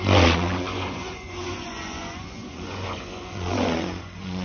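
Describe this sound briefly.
Align TB40 electric RC helicopter in flight, its main rotor at about 2750 rpm giving a steady low blade buzz with a motor whine on top. The pitch and loudness swell and fall as it moves.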